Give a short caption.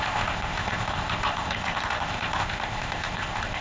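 Fast, continuous typing on an ErgoDox EZ split mechanical keyboard.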